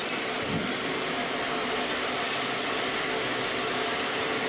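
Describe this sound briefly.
Stamping press running: a steady machine hum and hiss.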